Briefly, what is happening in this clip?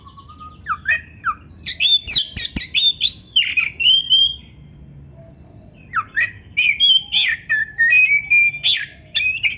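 Oriental magpie-robin (kacer) singing in full voice: loud, fast runs of varied whistles, sweeps and trills, laced with phrases borrowed from other birds' songs. It sings in four bouts with short pauses between.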